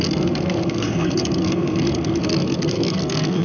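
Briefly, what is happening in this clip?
Boeing airliner's jet engines heard from the passenger cabin during the climb after take-off: a steady drone with a low hum, and a rapid irregular crackle over it.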